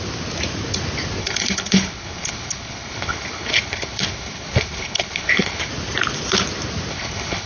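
Brazilian white knee tarantula crunching on a mantis: faint, scattered crackling clicks, the loudest about one and a half seconds in and again near the end.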